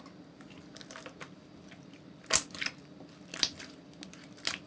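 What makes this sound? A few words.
slime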